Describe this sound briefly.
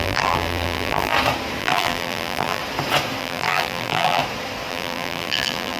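Kitchen knife chopping cooked chicken skin on a plastic cutting board.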